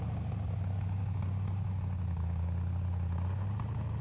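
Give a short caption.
Engine of a vintage Ford Bronco rock crawler running at low revs under load as it crawls up rock ledges. Its low note rises and falls a few times with the throttle.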